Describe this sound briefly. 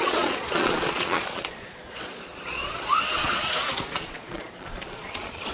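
Bezgar HM124 brushless RC car on a 3S LiPo driven hard on loose dirt: the motor's whine rises and falls in repeated bursts of throttle, with the tyres scrabbling over the ground.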